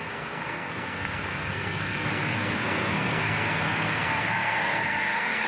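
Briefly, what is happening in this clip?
Mercedes-Benz coach bus coming around a bend and driving close past, its engine and tyre noise growing steadily louder and loudest as it goes by.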